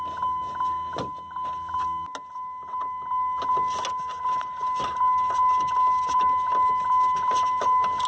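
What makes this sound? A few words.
warning chime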